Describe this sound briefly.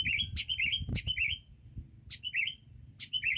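Sooty-headed bulbul calling loudly.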